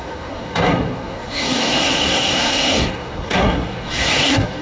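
Power drill driving screws into metal roof trim: a steady whine for about a second and a half, then a shorter run near the end. Each run follows a sharp knock on the sheet metal.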